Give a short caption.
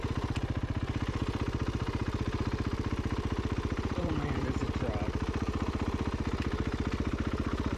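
Kawasaki KX450F dirt bike's single-cylinder four-stroke engine running at low, steady revs as the bike rolls down a steep dirt descent under hard front braking.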